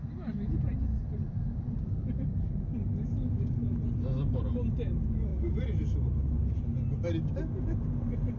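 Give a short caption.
Car driving along a gravel dirt track, heard from inside: steady loud low rumble of engine and tyres on loose stones, with scattered light clicks.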